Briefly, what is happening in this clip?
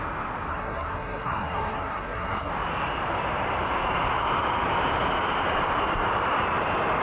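Wide-body jet airliner on final approach passing close, its engines giving a whine with whistling tones that waver in pitch.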